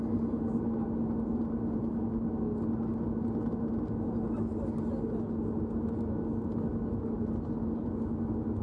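Cabin noise of a Boeing 737 MAX 8 taxiing, heard from inside at a seat over the wing: the CFM LEAP-1B engines and airframe make a steady drone with a low, even hum running through it.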